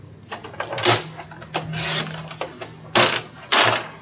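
Sliding-blade paper trimmer cutting gold foil card: a sharp click about a second in, a soft rustle of the card, then two short cutting strokes of the blade about half a second apart near the end.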